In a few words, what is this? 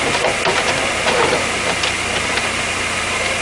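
power cable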